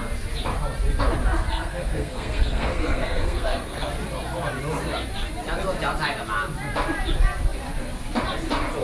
Liyu Lake, Shoufeng Township - Tourists
At the lake, Tourists, Yacht region, Birdsong, Hot weather